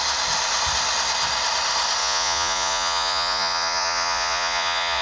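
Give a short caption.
Train sounds from a model railway.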